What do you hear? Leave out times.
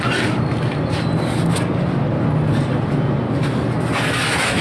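Boxing gloves hitting a hanging heavy bag.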